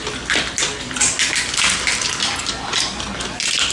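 Boiled shellfish shells cracking and crunching as they are pulled apart and peeled by hand, a string of sharp, irregular cracks.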